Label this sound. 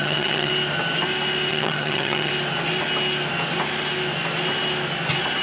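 truck engine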